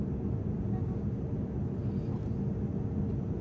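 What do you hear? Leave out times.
Steady low roar of an airliner cabin, the engines and rushing air, with a faint steady hum above it.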